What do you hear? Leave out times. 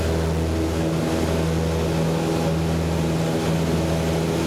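Single-engine light aircraft's piston engine and propeller at full takeoff power, heard from inside the cockpit: a loud, steady drone through the takeoff roll and climb-out.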